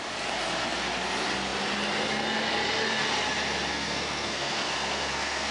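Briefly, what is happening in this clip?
Nova Bus RTS city bus driving close past and pulling away.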